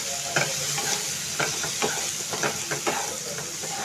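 Wooden spatula stirring and scraping a frying onion-tomato masala, freshly dusted with ground spices, in a non-stick kadai over a steady sizzle. The spatula's strokes scrape and knock against the pan about twice a second.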